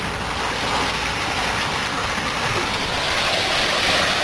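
Davey Power Chief 105 electric centrifugal pump running, its discharge hose shooting a strong jet of water into a tub of churning, foaming water: a steady loud rushing splash over the pump's running, a little louder in the second half.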